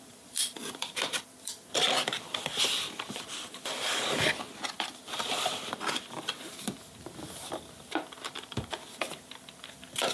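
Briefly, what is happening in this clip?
Paper and cardboard packaging of a Rode Wireless Pro box being handled: a few sharp clicks.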